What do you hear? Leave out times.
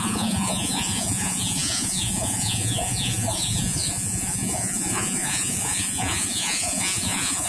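Steady hiss of a water jet from a hose spray lance, spattering on pigs and a concrete pen floor as fattener pigs are washed down.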